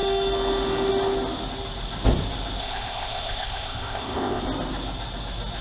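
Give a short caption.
Compressed-air paint spray gun hissing steadily as it sprays paint onto a scooter body panel.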